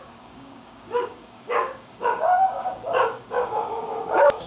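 A dog barking, about six short barks roughly half a second apart starting about a second in, the loudest near the end.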